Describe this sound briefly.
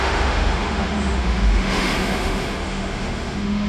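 A motor vehicle's engine running with a low rumble and a steady low hum.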